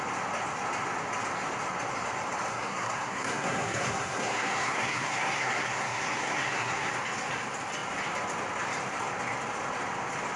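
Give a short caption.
Ice crusher machine running, grinding blocks of ice into chips with a loud, steady mechanical noise.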